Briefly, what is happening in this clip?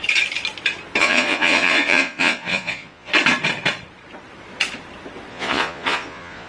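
Aluminium pressure cooker being closed: the lid is fitted into the pot and twisted shut by its handle, with several short spells of metal clinking and scraping.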